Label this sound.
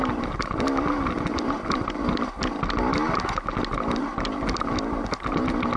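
motorcycle engine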